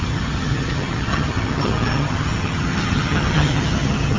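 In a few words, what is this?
traffic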